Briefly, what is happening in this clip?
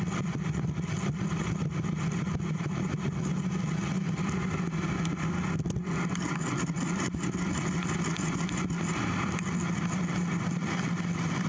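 Wind rushing over a bicycle-mounted camera and the rumble of riding on a paved trail, loud and steady, with a constant low drone underneath.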